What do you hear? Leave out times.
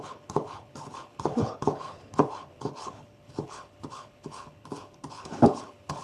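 Spyderco Native 5 folding knife with an S35V blade slicing spring onions on a plastic cutting board.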